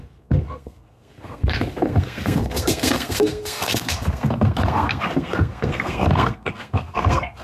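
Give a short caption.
A husky in rough play, lunging and bounding close by: a string of thumps and knocks, with bursts of the dog's own vocalizing and panting between them.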